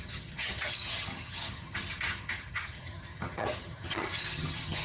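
Scattered light clicks and taps of a spoon and utensils against dishes and a pan while food is being prepared, over a faint low hum.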